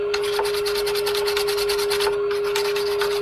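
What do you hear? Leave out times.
Rapid back-and-forth scrubbing strokes on a circuit board with acetone, cleaning off solder flux after an IC has been reflowed, over a steady background hum.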